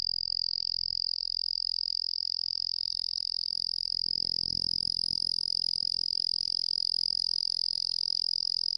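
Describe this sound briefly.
A single steady high-pitched tone fades in from silence and grows slowly louder.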